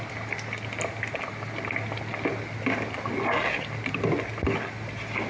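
A ladle stirring thick red bean porridge in a metal pot, with scattered soft scrapes and wet squelches and one sharp knock of the ladle against the pot a little past halfway, over a steady low hum.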